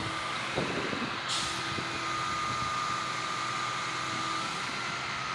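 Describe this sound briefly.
Putzmeister truck-mounted concrete boom pump running while pumping concrete through its boom and hose.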